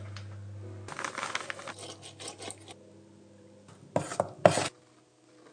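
Kitchen handling sounds from Leckerli spice-biscuit making: hands pressing and rubbing dough on a metal baking tray, scraping and rustling, then liquid poured and splashing into a metal pan, loudest briefly about four to four and a half seconds in.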